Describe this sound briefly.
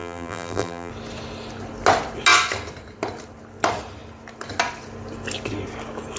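A metal spoon clanking and scraping against the inside of a large metal cooking pot as chicken pieces are turned over in it. The knocks come at irregular intervals.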